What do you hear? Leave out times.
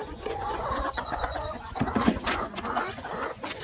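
Domestic hens clucking.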